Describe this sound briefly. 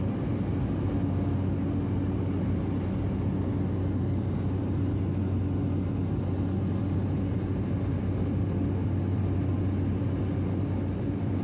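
Small propeller aircraft's engine running steadily in flight, heard from on board: a loud, constant low drone with a steady hum.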